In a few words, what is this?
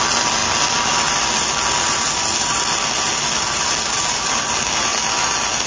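welding arc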